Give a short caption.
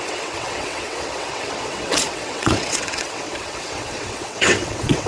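Shooting a Kaya Black Cat 40-pound bow.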